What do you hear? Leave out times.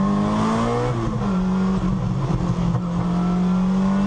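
Peugeot 205 T16 Group B rally car's turbocharged four-cylinder engine at full throttle.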